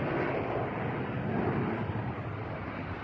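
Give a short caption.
Fixed-wing airplane flying by.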